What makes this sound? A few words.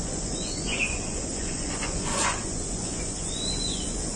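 insects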